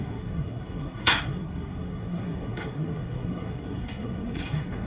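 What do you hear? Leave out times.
A few light clinks of a glass soda bottle against a drinking glass.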